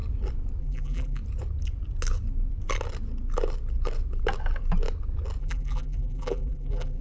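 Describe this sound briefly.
A person chewing and crunching mouthfuls of rice noodles, cooked shrimp and raw vegetables close to the microphone, with many short crisp bites and wet mouth sounds over a steady low hum.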